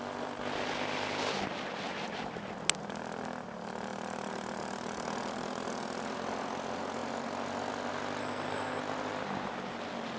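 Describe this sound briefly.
Briggs & Stratton Animal single-cylinder four-stroke kart engine running at racing speed. Its pitch falls and rises again several times, and there are a few sharp clicks.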